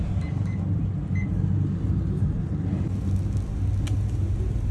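A steady low mechanical hum, like a fan motor running, with one light click of the steel grill tongs about four seconds in.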